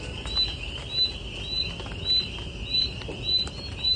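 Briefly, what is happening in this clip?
Night-time insect chorus: a steady high cricket trill.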